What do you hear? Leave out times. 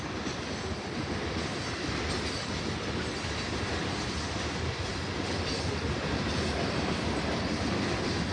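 Long string of empty coal hopper cars rolling by, wheels clacking over the rail joints with some squeal, getting steadily louder.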